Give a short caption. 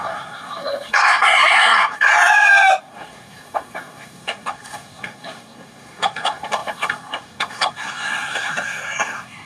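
Roosters crowing.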